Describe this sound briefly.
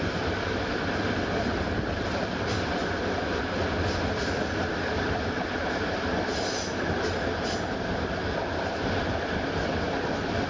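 Passenger train running along the line, heard from an open carriage window: a steady rumble of wheels on rail with the clatter of the track.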